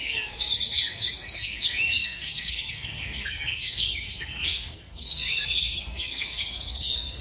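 Several songbirds singing at once in an overlapping morning chorus of high chirps, trills and quick whistled phrases, with a brief lull about two-thirds of the way through.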